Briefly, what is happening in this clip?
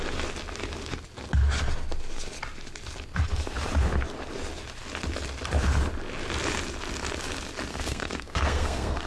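Hands squeezing and scrunching loose powdered gym chalk in a bowl: soft, irregular crunching and crumbling.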